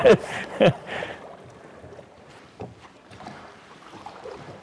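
Oars dipping and splashing as a small wooden rowboat is rowed across a cave lake, with faint scattered water clicks. A man's voice exclaims briefly in the first second.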